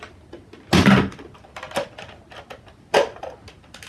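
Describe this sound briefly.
Nerf pump-action shotgun blasters being pumped and fired.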